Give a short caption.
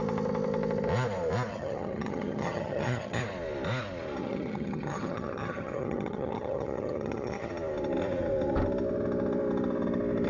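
MCD XR5 1/5-scale RC rally car's small two-stroke petrol engine idling steadily.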